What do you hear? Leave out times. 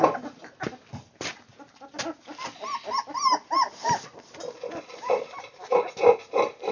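Young American Pit Bull Terrier puppies squealing and whining.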